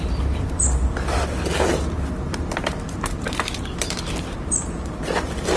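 Gritty potting mix of pumice and lava rock rustling and crunching as fingers press it in around the plant in a plastic pot: irregular small clicks and scrapes.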